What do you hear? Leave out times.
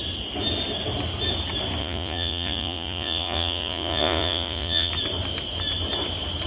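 A steady, high-pitched insect chorus of several continuous droning tones.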